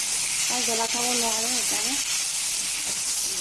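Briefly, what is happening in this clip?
Chicken and potato curry sizzling in hot oil in a kadai as a spatula stirs it.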